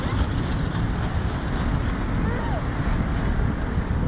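Steady, loud low rumble of outdoor noise, with faint voices now and then.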